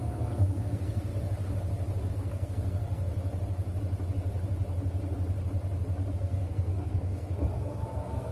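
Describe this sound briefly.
Panasonic 16 kg top-load washing machine in its spin cycle, the drum full of sheets spinning at about 590 RPM: a steady low hum.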